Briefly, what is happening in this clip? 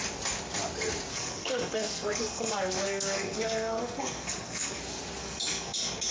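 Kitchen utensils clicking and scraping against frying pans and dishes while meat is stirred in the pans.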